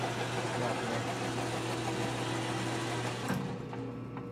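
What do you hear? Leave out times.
Machine tool running and cutting metal, a steady noisy cut over the motor's hum.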